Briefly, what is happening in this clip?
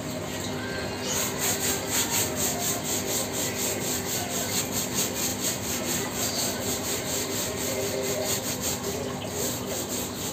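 Hand brush scrubbing a fabric sofa's upholstery with liquid detergent.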